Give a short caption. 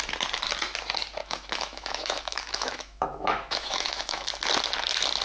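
Plastic packaging bag crinkling and rustling as it is handled and opened by hand.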